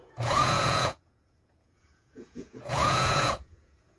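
Domestic electric sewing machine stitching in two short runs, each under a second long, its motor whine rising briefly as each run starts.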